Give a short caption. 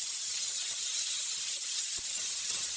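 Lamb chops sizzling in a hot ridged grill pan.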